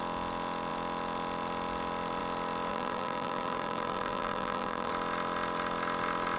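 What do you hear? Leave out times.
Small air pump of a gold-film mercury vapour analyser running with a steady, even hum, drawing a timed air sample through a straw held over a mercury amalgam filling.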